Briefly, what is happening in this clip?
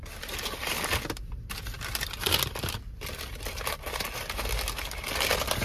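Rustling, crinkling noise that comes and goes, broken by several short pauses, over a low steady hum.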